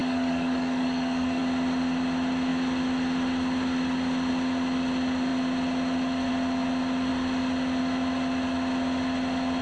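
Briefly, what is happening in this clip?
Small propeller aircraft's engine and propeller running steadily at constant power: a loud, even drone with one strong unchanging pitch and a rough low rushing noise beneath it.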